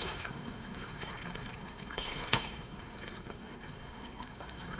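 Shrimp sour soup bubbling in a stainless steel pot while a ladle stirs the vegetables, with a few sharp clinks of the ladle against the pot, two of them close together about two seconds in.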